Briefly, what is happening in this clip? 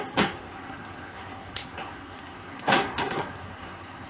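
Metal frying pan clunking against a gas stove's burner grate as it is lifted, tilted to spread the oil and set back down: several knocks, in twos and a short cluster, over a steady low hiss.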